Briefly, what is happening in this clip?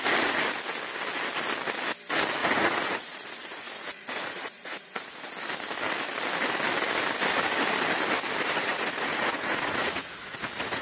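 Budget plasma cutter's torch hissing steadily as it cuts a hole through a steel car frame, with a few brief breaks and clicks.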